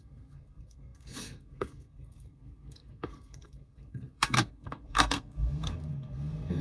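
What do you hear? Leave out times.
Eating sounds: a spoon clinking and scraping on a plastic plate, with chewing and mouth noises, as sharp clicks scattered through.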